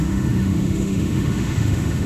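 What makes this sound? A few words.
motorcycle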